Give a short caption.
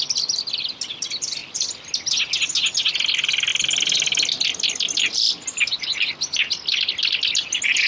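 Black-browed reed warbler singing: a long, fast run of many short, varied notes, louder and softer by turns, with a few lower whistled notes that sweep upward now and then.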